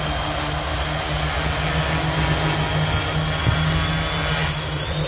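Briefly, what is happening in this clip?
Quadcopter's four electric motors and propellers running in flight.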